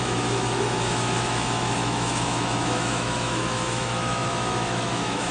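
Steady machinery and ventilation drone in a brewery canning and storage room: a constant low hum with several steady tones over an even hiss.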